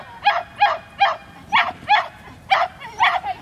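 Dog barking rapidly and repeatedly, about two to three sharp barks a second, without a break.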